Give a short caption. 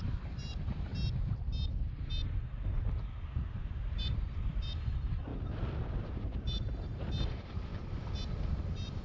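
Wind buffeting the microphone in flight.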